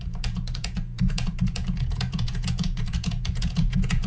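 Typing on a computer keyboard: a quick, uneven run of key clicks throughout.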